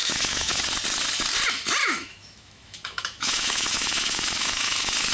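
Pneumatic impact wrench hammering rapidly as it loosens the lug nuts of a rear wheel: two long runs of the hammering, broken about one and a half seconds in by a pause of a second and a half with a brief squeal and a few clicks.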